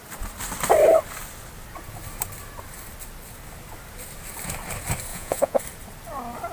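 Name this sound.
chicken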